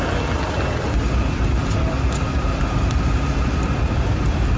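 Steady low rumble of a large store's background noise, with a few faint clicks.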